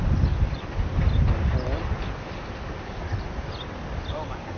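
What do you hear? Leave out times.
Open-air ambience.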